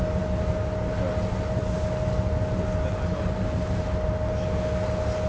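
Steady low engine rumble of a ship under way, with a constant whine held on one pitch above it and a wash of wind and water noise.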